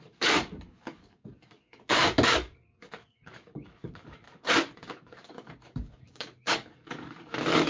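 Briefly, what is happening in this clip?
Plastic parts of a cat exercise wheel being pried and pulled loose: a series of sharp clacks and scrapes, about six in all.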